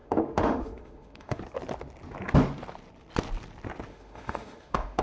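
Clear plastic shrink wrap being torn and crumpled off a trading-card box, a run of sharp crinkling crackles with a few knocks.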